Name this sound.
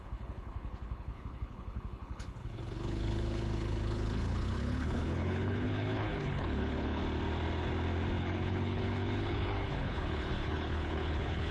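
motorcycle engine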